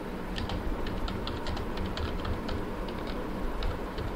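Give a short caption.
Typing on a computer keyboard.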